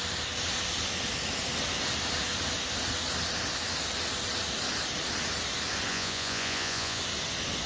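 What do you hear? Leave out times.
Water spray rinsing a car bonnet.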